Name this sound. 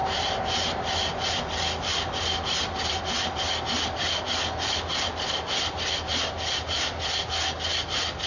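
bucksaw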